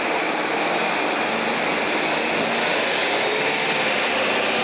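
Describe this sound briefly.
Steady rushing noise that grows gradually louder.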